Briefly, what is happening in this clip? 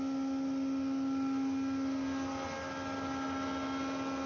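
Cargo ship's deck machinery running with a steady, constant-pitch drone and overtones.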